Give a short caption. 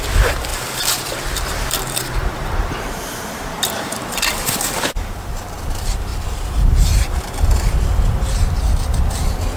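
Split wooden kindling and a large fixed-blade knife being handled on a wooden stump.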